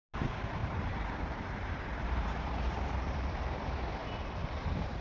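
Steady road-traffic noise, heaviest in the low end, starting abruptly a moment in.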